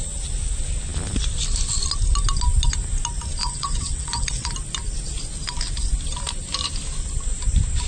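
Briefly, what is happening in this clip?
A steady high-pitched insect drone, with a low rumble underneath and scattered light clicks and taps.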